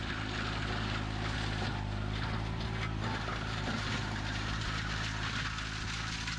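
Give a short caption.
Green Climber LV600 remote-controlled slope mower's Kohler engine running steadily under load while its flail mulching head shreds a pile of pruned olive branches.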